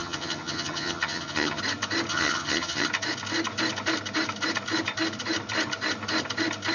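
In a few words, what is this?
lathe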